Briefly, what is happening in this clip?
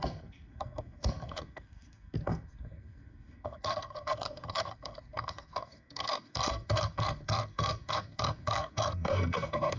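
Clicks of a small plastic rechargeable LED reading lamp being handled and its switch tested: a few sharp separate clicks.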